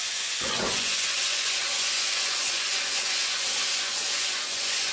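Vegetable hash sizzling in duck fat in a skillet on the stove. About a second in there is a knock as the pan is lifted, and the sizzle grows louder while the hash is tossed.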